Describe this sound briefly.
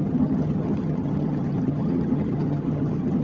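Cabin noise of an Airbus A330 during its takeoff roll and lift-off: the engines at takeoff power make a steady, loud, low rumble, with a few faint clicks along the way.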